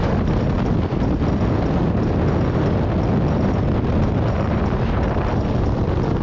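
Motorcycle riding at highway speed, recorded on board: a steady rush of wind buffeting the microphone over the engine's drone.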